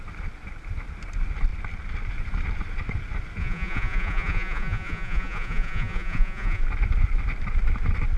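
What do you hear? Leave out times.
Mountain bike riding over a gravel track.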